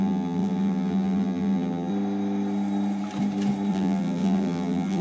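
Sewing machine running steadily, stitching a rabbit-fur pelt. From about three seconds in, rapid even clicks of the needle come through over the motor's hum.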